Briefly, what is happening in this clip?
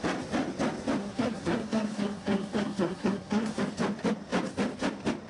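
BR Standard Class 4 2-6-4T steam tank locomotive 80079 starting away with a train.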